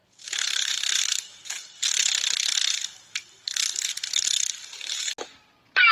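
Dry, rasping rattle of dragonfly wings in three bursts of about a second each, made of rapid clicks. A gull starts calling near the end.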